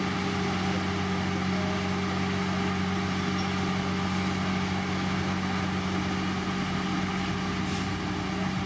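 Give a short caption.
Diesel engine of heavy road-construction machinery running steadily at constant speed, a low even hum with no change in pitch.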